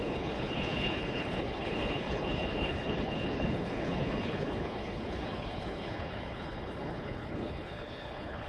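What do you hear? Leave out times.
Jet airliner engines running at low power: a steady rumble with a high whine.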